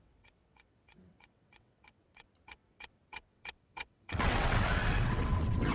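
Clock-like ticking, about three ticks a second, growing steadily louder. About four seconds in, a loud, harsh burst of noise cuts in and holds.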